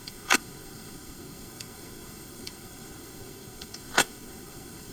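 Two playbacks of a recorded sharp impulse, each a single short, loud click, about three and a half seconds apart: first the echo segment of the recording, then the direct sound, used to time the sound's reflection.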